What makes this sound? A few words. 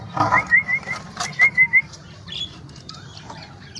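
parakeet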